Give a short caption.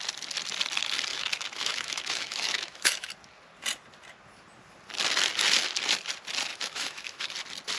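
Plastic burger packaging crinkling and rustling as it is handled, in long bursts with short pauses between them.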